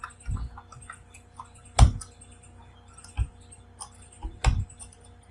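Slow, irregular typing on a computer keyboard: single keystrokes about a second apart, the loudest about one and a half seconds in.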